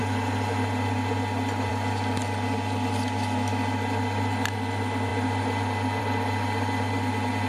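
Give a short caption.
Milling machine running steadily while a 1/8-inch end mill cuts a slot through a casting, with irregular small ticks from the cutter and chips.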